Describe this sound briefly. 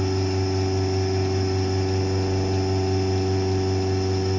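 Steady mechanical hum of an electric motor-driven pump or machine running at constant speed, with a slight regular pulsing in level.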